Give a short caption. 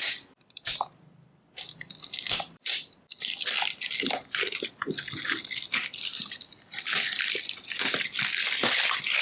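Unboxing sounds of a smartwatch's packaging close to the microphone: the cardboard box is handled and opened, and plastic wrapping crinkles and tears in long stretches, with scattered clicks and taps.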